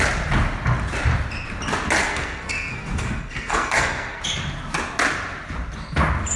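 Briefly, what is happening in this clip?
A squash rally: the rubber ball smacks off rackets and thuds against the court walls again and again, with short squeaks of court shoes on the wooden floor in between.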